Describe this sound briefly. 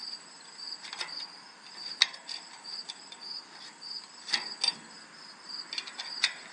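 Small metal clicks and taps as a bracket ring is fitted onto a finder's rail and its screws are turned with a hex key.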